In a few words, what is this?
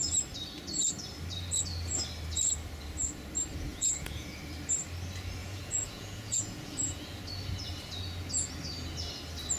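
wren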